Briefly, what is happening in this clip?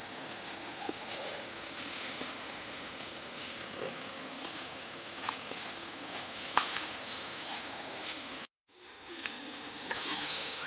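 Steady chorus of insects such as cicadas or crickets, a continuous high-pitched drone.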